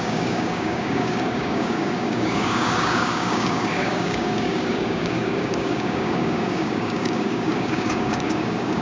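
Steady machine noise with a constant mid-pitched whine running under it; a brief swish rises and falls about three seconds in.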